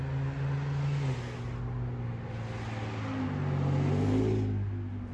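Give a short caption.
Pierce Enforcer fire engine pulling out on a call, its diesel engine running and revving.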